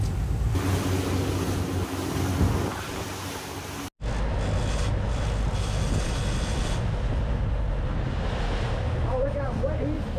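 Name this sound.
boat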